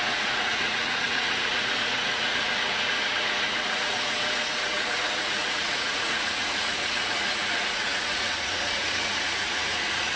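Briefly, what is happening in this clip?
Home-built band sawmill running, its blade sawing lengthwise through a teak beam: a steady mechanical whine and rasp with a few held tones over dense noise.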